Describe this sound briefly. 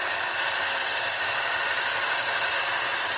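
1967 Tsugami T-SPL chucker lathe cutting metal bar stock held in its three-jaw chuck, the tool throwing off long curled chips with a steady high-pitched hiss and whine.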